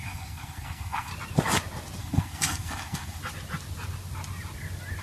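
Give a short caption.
An American Staffordshire Terrier–Dogue de Bordeaux mix panting, with a few short sharp knocks.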